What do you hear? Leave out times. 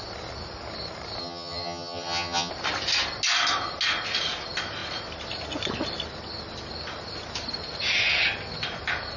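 Metal tube ranch gate clanking and rattling as it is unlatched and swung open from horseback.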